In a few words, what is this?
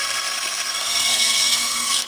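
bandsaw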